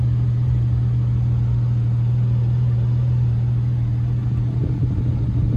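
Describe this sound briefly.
Porsche 911 GTS flat-six engine idling steadily, heard from inside the cabin.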